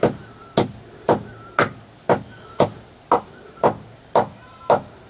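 Chopping on a cutting board: steady strokes about two a second, each with a short ring.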